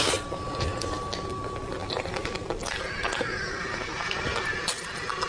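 Close-miked eating of soft layered cream cake from a plastic box: sharp clicks and two short scrapes of the spoon against the plastic, with soft mouth sounds.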